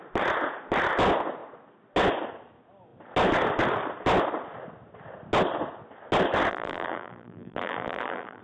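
Semi-automatic pistol fired rapidly at a course of targets, about a dozen shots mostly in quick pairs with short pauses between, each with a brief echo.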